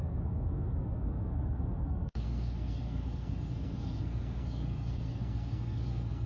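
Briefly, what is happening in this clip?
Steady low rumble of a car's engine and tyres inside the cabin while driving on a highway.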